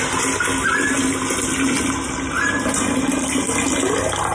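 Sweet tea pouring in a continuous stream from a stainless steel saucepan into a large glass jar, splashing as the jar fills, the flow easing off near the end.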